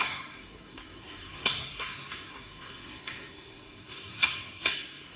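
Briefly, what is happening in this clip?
Steel parts for a homemade drill press (flat bars, a toothed rack on a tube, a long shaft) clinking and knocking together as they are handled. The sharp metallic clinks come irregularly, the first few ringing briefly.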